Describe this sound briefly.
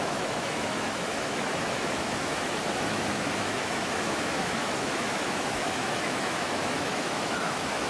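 Steady rush of ocean surf breaking on a sandy beach.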